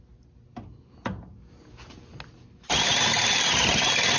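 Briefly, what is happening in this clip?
Electric drill drilling out a hole in the truck cab's sheet metal, in two runs.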